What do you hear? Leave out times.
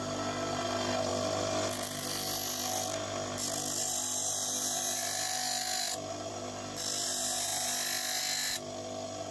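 Bench grinder running with a steel knife blade held against the spinning wheel, a steady motor hum under a loud grinding hiss.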